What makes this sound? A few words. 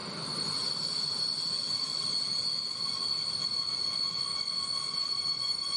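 passenger train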